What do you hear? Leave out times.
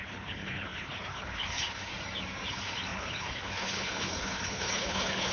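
Electric ducted fans of a Freewing F-15 radio-controlled jet whining as it flies past overhead.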